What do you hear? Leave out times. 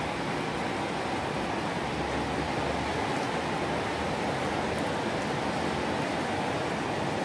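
Heavy rain falling steadily, splashing onto standing water on tiled paving.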